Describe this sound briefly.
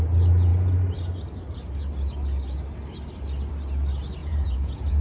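City park ambience.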